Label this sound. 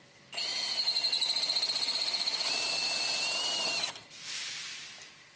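cordless drill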